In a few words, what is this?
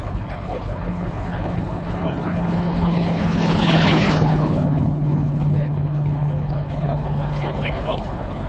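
car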